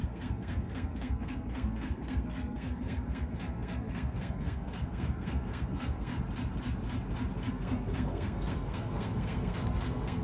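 Large single-cylinder Fairbanks-Morse stationary engine running steadily, deep and low with a rapid, even ticking of about four beats a second.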